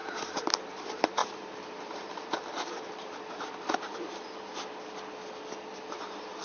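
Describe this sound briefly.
Scissors slitting the packing tape along a cardboard box's seam: irregular clicks and scrapes of blade and tape against cardboard.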